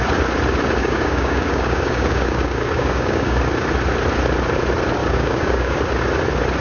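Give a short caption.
Both Pratt & Whitney R-1830 Twin Wasp radial engines of a PBY Catalina running steadily on the ground, their propellers turning, giving an even, unbroken drone.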